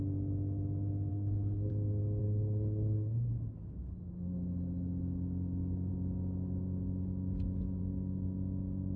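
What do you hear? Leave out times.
Supercharged EZ30 flat-six of a Subaru Outback 3.0R heard from inside the cabin, pulling under acceleration with its pitch rising slowly.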